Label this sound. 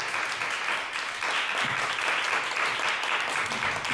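applause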